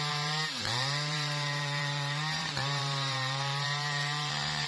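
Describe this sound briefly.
Jonsered chainsaw at full throttle ripping lengthwise through a jackfruit log.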